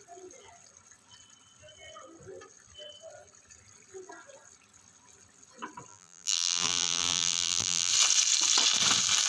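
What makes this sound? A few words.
frying oil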